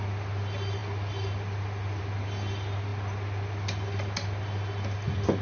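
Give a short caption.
Steady hum of a ROPP capping machine running, with scattered sharp metal and glass clinks as a glass bottle is set under the capping head and capped.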